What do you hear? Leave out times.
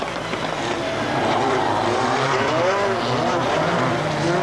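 Several rallycross cars' engines racing on the circuit, overlapping and repeatedly revving up and falling away as the cars accelerate and lift through the corners.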